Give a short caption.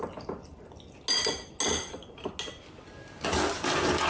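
Metal spoon clinking against a ceramic bowl: a few sharp clinks.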